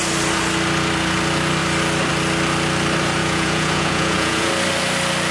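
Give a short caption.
Pressure washer running, a steady motor hum under the hiss of its spray as it washes down a masonry wall.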